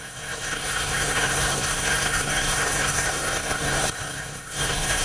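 Metal lathe running with a boring tool taking a light spring cut inside the bore of a steel workpiece: a steady whir with a high cutting hiss, which dips briefly a little past three and a half seconds in.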